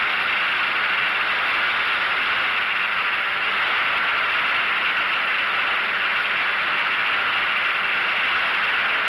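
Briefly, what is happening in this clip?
DJI F550 hexacopter's electric motors and propellers running steadily in flight, heard from a camera mounted on the craft as a loud, even buzzing hiss that does not change.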